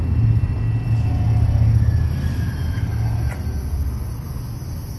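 Low rumble of a passing motor vehicle, fading steadily as it moves away.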